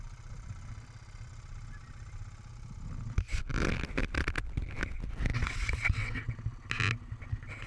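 ATV engine idling low and steady, with rustling and crackling handling and wind noise on the action-camera microphone from about three and a half seconds in.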